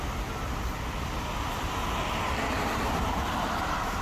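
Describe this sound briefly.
Steady road traffic noise, cars passing on the street.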